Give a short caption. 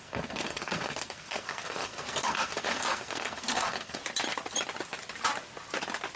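Rain falling steadily.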